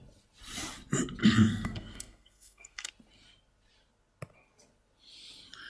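A few quiet, separate clicks of a computer mouse, with a brief low voice about a second in and a soft hiss near the end.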